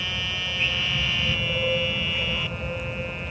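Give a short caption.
Cicadas buzzing.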